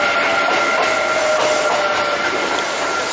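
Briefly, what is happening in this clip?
Kintetsu electric trains running into the station, their wheels clicking over rail joints and points.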